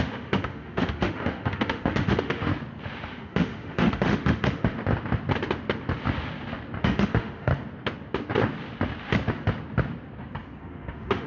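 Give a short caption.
Aerial fireworks display: a rapid, continuous barrage of firework shells bursting with sharp bangs.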